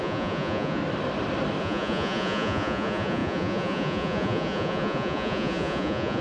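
Airbus A321neo (A321-272N) jet airliner climbing out after takeoff, its Pratt & Whitney PW1100G geared turbofans at climb power: a loud, steady jet rumble with a few faint steady tones running through it.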